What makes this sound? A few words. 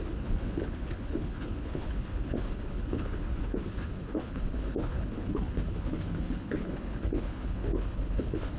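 footsteps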